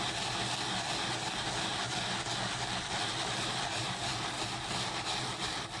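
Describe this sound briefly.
Small stiff plastic bristle brush scrubbing a carpet rug through foamy cleaner.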